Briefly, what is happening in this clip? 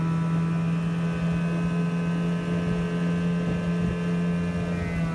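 1994 Evinrude 4 hp Deluxe two-cylinder two-stroke outboard running steadily under way.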